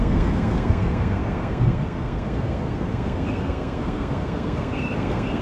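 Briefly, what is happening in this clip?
Ocean surf washing and breaking against rocks, with wind buffeting the microphone.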